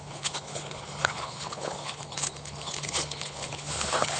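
Cardboard box being opened and handled: scattered light clicks and rustling as the flaps are worked and a plush pouch is pulled out, with a louder rustle near the end. A steady low hum runs underneath.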